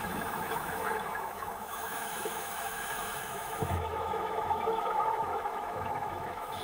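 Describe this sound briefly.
Scuba diver breathing through a regulator underwater.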